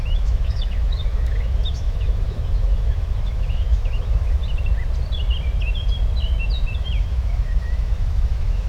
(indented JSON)
{
  "title": "Berlin, Buch, Mittelbruch / Torfstich - wetland, nature reserve",
  "date": "2020-06-19 15:00:00",
  "description": "15:00 Berlin, Buch, Mittelbruch / Torfstich 1",
  "latitude": "52.65",
  "longitude": "13.50",
  "altitude": "55",
  "timezone": "Europe/Berlin"
}